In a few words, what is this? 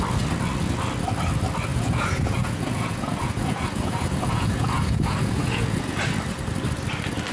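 animal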